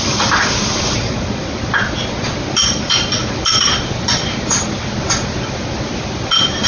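A spoon clinking against a dish: about a dozen light, ringing clinks at uneven intervals, starting about two seconds in.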